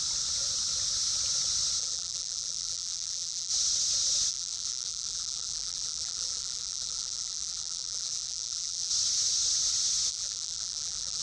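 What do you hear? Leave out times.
Chorus of Brood X periodical cicadas.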